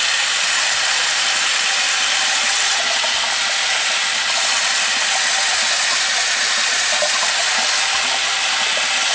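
Cold tap water running steadily onto shrimp in a perforated stainless steel steamer basket in a stainless steel sink.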